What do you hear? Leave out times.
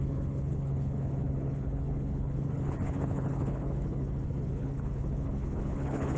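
Steady engine and rotor noise of a light helicopter, heard from inside its doors-off cabin.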